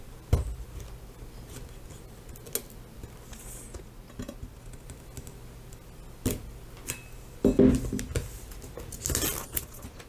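A kitchen knife scratching and picking at the plastic shrink-wrap on a cardboard box: faint scrapes and small clicks, with one louder knock about eight seconds in. The blunt knife makes slow work of the film.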